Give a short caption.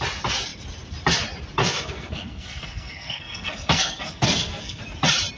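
A passing train's wheels clacking over rail joints.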